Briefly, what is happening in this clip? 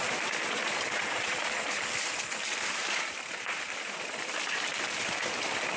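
Mountain bike rolling along a dirt singletrack: tyres crunching over dry leaves and hard-packed earth, with frequent sharp clicks and knocks from the bike rattling over bumps.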